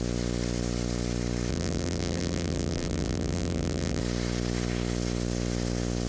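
Stick (shielded metal arc) welding arc burning steadily with an even sizzling hiss over a strong, steady electrical hum.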